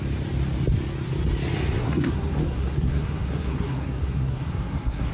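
A motor running steadily with a low hum, with a single sharp knock about half a second in.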